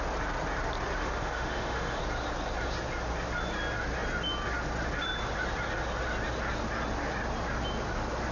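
Birds calling in the background: scattered short chirps and calls over a steady low hum, mostly in the second half.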